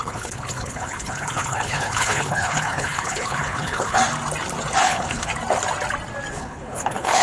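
Water poured from a plastic dipper over a dog standing in a basin of sudsy tick-dip water, trickling and splashing back into the basin, with a few louder splashes about four, five and seven seconds in.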